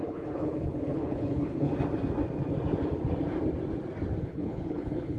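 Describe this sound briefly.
Sumitomo SH210 hydraulic excavator's diesel engine running steadily under load, its hydraulics working as it swings, digs and loads soil into a dump truck, with scattered knocks.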